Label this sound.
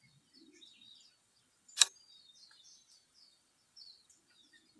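bird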